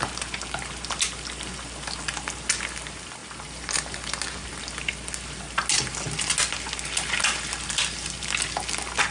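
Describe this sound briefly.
Eggs frying in oil in a nonstick pan: a steady sizzle broken by frequent sharp crackles and pops.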